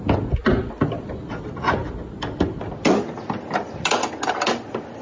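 Hand ratchet with a 12 mm socket clicking and knocking against metal as bolts are turned on a hood damper bracket, in a string of sharp, irregular clicks.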